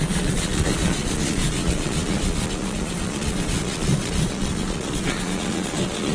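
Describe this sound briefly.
Wax crayon rubbed back and forth on paper in quick, steady strokes, colouring in a green background; faint, over a low steady hum.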